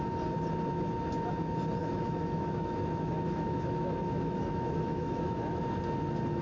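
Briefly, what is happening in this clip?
Airbus A320-214 cabin noise while taxiing, heard inside the cabin: the CFM56-5B engines running at idle as a steady hum.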